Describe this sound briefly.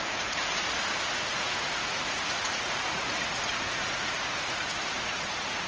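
Heavy rain pouring steadily, with scattered sharp ticks standing out from the hiss.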